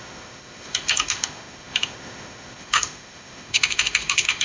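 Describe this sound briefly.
Computer keyboard being typed on, faint.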